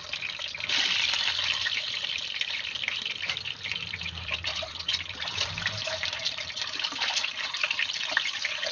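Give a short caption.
Whole boiled eggs sizzling in hot oil in a nonstick kadhai: a steady crackling sizzle full of small pops.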